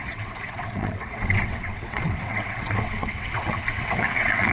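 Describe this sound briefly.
Water rushing and slapping along the hull of a 29er sailing dinghy under way, with wind buffeting the microphone. Irregular short knocks from the boat run through it.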